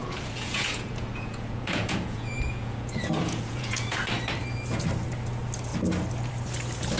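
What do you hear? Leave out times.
Kitchen work sounds over a steady low hum: scattered clicks and knocks of utensils and equipment.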